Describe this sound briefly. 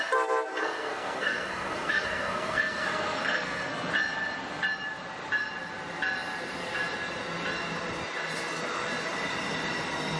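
Amtrak passenger train passing at speed.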